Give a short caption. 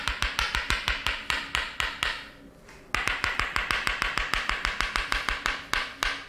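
Tok sen massage: a wooden mallet rapidly tapping a wooden wedge held against a person's back, giving fast runs of sharp wooden clicks broken by short pauses.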